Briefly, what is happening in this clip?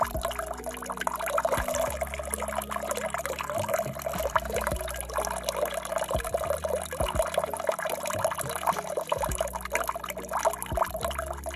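Water running in a steady flow, splashing and trickling without a break.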